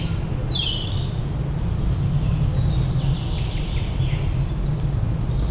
Planina Razor, Tolmin, Slovenia - Birds in forest
Birds in forest.
lom Uši Pro, MixPreII